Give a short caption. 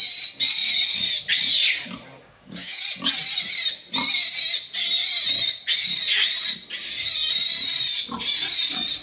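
Newborn piglets squealing loudly and repeatedly in high, wavering shrieks, the distress squeals of piglets being chased and caught by hand, with a couple of brief lulls.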